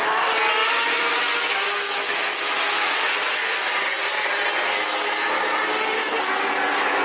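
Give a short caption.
World Superbike racing motorcycle engines at high revs, several at once, their pitches shifting up and down as they run through the corners.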